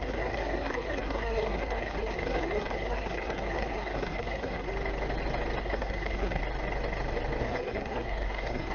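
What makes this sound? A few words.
truck engine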